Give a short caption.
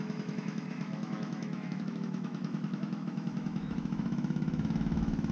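Gas-powered RC airplane engine running.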